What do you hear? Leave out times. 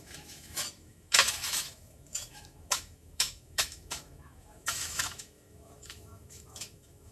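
A long-handled hoe striking and scraping dry soil and leaves, in irregular strokes.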